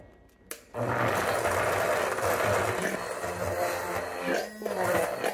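Stainless-steel immersion blender starting about half a second in and running steadily in a tall glass jar, whipping hot liquid bone marrow with an ice cube so it emulsifies and turns thick and white. There are a few short knocks near the end.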